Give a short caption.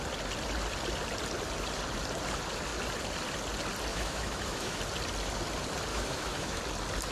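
Small stream flowing steadily, with water spilling over a low concrete weir into the pool.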